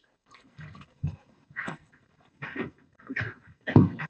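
A dog giving a string of short yelps or barks, about six in a few seconds, at moderate level.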